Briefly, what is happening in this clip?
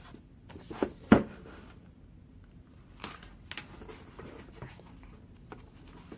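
Hands handling a Leuchtturm1917 hardcover notebook: the paper band slid off, the cover opened and the pages flipped, with paper rustling throughout.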